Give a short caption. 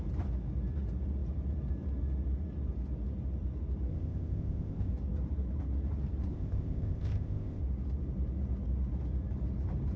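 Inside the cabin of an Embraer 190 airliner, its GE CF34 turbofans and the airflow make a steady low rumble through final approach, touchdown and the runway rollout, with scattered knocks and rattles.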